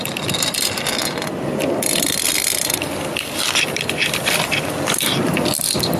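Handling noise from a camera being moved around by hand: rustling and scuffing, strongest about one and a half to two and a half seconds in, with a few sharp clicks later on.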